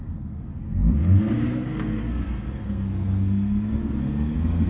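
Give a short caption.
BMW E36 320i's two-litre straight-six engine revving up and down again and again as the car drifts donuts on ice.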